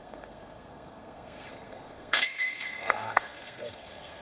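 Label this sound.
disc golf basket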